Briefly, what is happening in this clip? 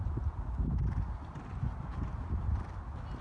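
Hoofbeats of a horse cantering on soft arena dirt.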